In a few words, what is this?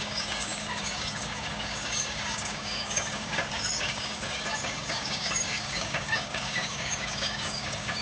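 excavator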